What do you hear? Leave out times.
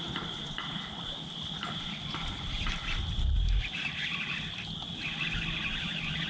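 Steady high-pitched outdoor chorus of small animals, with patchy higher chirring coming and going over it and a low steady hum underneath.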